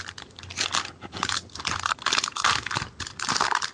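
Foil wrapper of an Upper Deck Ice hockey card pack crinkling and crackling as it is handled and opened by hand, in irregular crackles with one sharper, louder crackle a little past the middle.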